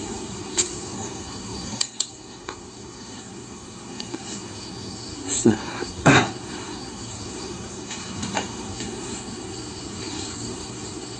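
Crickets chirping steadily, with a few short sharp knocks and clicks; the loudest comes about five and a half seconds in.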